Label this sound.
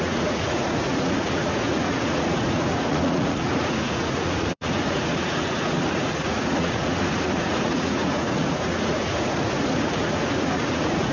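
rain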